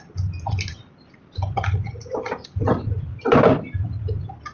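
Scattered short clicks and knocks, the loudest a knock about three and a half seconds in, over a faint on-and-off low hum.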